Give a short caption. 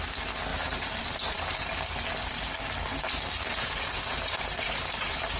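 Battered, marinated chicken pieces deep-frying in medium-hot oil in a kadai: a steady sizzle with scattered sharp pops.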